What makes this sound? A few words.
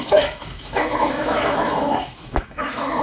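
dog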